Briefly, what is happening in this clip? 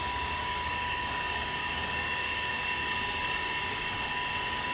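Electric countertop blender running steadily, its motor whining as it blends a drink in the jar.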